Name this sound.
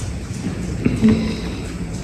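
knock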